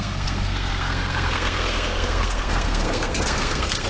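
Pickup truck engine running low and steady as the truck drives past close by on a grass track, its sound fading about three seconds in.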